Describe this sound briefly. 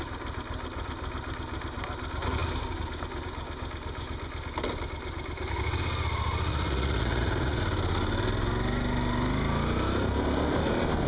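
Motorcycle engine running at low revs.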